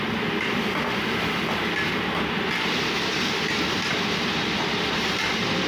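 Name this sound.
spatula in pan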